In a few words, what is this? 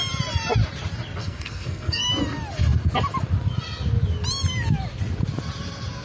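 kitten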